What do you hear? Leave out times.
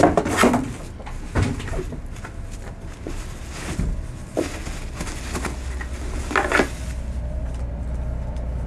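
A wooden crate being opened.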